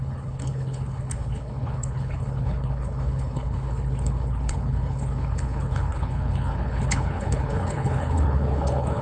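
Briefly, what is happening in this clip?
A cat eating wet canned food from a plate: faint, irregular wet clicks of chewing and lapping.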